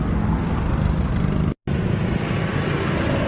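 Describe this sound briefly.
Boeing 787-8 Dreamliner's jet engines running loud and steady as the airliner rolls out on the runway after touchdown.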